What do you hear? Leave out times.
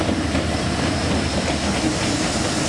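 Vietnam Railways D19E diesel-electric locomotive arriving at a platform.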